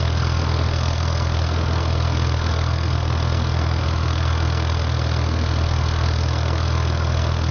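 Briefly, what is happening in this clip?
Farmall B tractor's four-cylinder engine running steadily while pulling a hay tedder, a loud, even drone with no change in speed.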